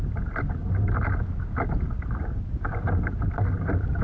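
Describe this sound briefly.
Choppy waves slapping and splashing against a plastic kayak hull in a steady run of short hits, over a constant low rumble of wind on the microphone.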